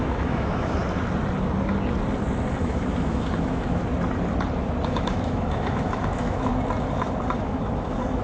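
An engine running steadily with a low hum, over outdoor street noise; scattered light clicks and taps come in about three and a half seconds in.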